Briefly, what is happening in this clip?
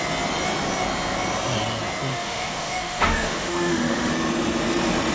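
Excavator's engine and hydraulics running as its arm moves: a steady mechanical whir.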